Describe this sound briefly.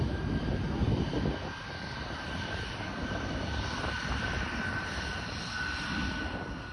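Boeing C-17 Globemaster III's four Pratt & Whitney F117 turbofans running steadily during a slow, low flyby, with a high whine over the jet noise.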